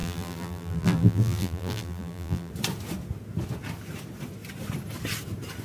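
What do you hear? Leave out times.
Knocks, bumps and rustling from a person climbing onto a pop-top caravan's cushioned bed, irregular throughout.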